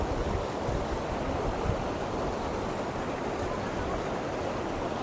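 Mountain stream rushing steadily, an even unbroken hiss of flowing water.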